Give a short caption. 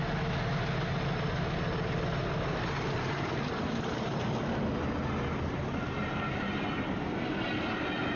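English Electric Class 40 diesel locomotive 40106 working hard up a bank, approaching with a steady turbocharger whistle from its 16-cylinder engine.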